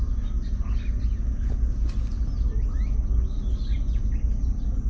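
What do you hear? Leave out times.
Birds chirping in many short calls over a steady low rumble.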